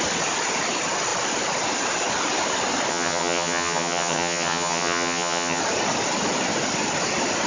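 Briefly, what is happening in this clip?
Waterfall: a loud, steady rush of white water pouring over rock cascades close to the microphone.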